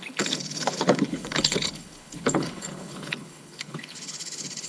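Irregular knocks, clinks and rattles of fishing tackle and a fish being handled in a kayak, then, near the end, a spinning reel whirring briefly with a fast, even rattle as the line is wound in.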